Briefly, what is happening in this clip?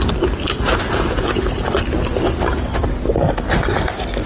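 Close-miked eating of a marinated whole prawn: biting and crunching through the shell and chewing, with a steady run of small wet crackles and clicks.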